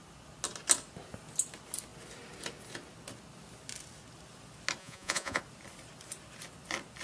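A scattered series of sharp little clicks and ticks, starting about half a second in: steel tweezers and tiny laptop screen screws tapping against the laptop's bezel and being set down on the wooden tabletop as the LCD panel's screws are taken out.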